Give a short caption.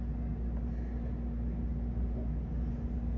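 Mitsubishi GTO-thyristor VVVF inverter and traction motors of a Keikyu 600 series train, heard from inside the car as it accelerates: a whine of several tones that climbs slowly in pitch in steps, over a steady hum and the low rumble of the running gear.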